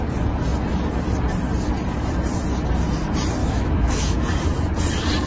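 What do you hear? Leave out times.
Foam brush spreading liquid finish over a walnut and epoxy-resin surface.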